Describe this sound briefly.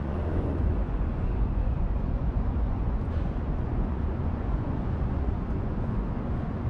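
Steady road traffic on a busy city street: a continuous rumble of cars and other vehicles passing.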